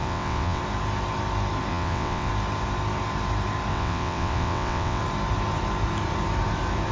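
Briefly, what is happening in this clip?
A motor-driven machine running loudly and steadily, a constant drone with a steady hum above it and a throbbing low end.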